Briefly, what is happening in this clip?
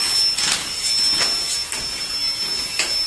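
Footsteps and movement on a wooden floor, a few irregular soft steps and shuffles, under a steady high-pitched whine.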